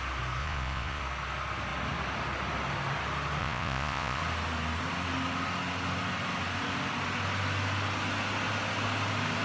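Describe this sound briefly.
Wheel loader's diesel engine working, its pitch rising and falling as it digs and pushes salt.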